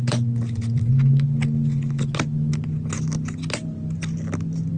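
Trading cards being flipped through by hand, the card edges clicking and scraping as each one is slid off the stack, in irregular small clicks over a faint low steady hum.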